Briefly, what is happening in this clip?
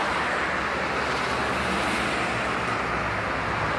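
Heavy diesel trucks and a bus driving past one after another: a steady wash of engine and tyre noise.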